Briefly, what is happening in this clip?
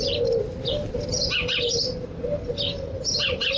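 Small birds chirping and tweeting, many short calls in quick succession, over a steady, slightly wavering hum.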